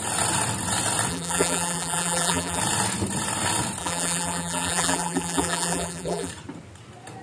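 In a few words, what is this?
winch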